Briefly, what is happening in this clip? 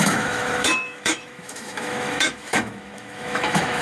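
Hydraulic brick-making press working: a run of sharp metal clanks from its mould and press parts over the steady hum of its electric motor and pump.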